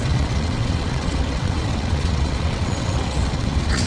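Steady, low outdoor background rumble with no distinct events.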